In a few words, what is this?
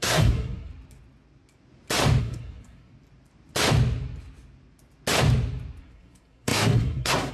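gunshot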